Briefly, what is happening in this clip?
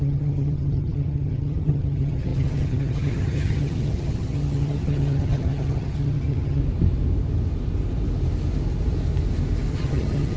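Car cabin noise while driving on a wet road: a steady low rumble of tyres, engine and wind.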